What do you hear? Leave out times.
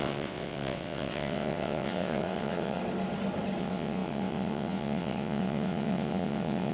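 Old Chevrolet C10 pickup's carbureted engine running just after a cold start on choke.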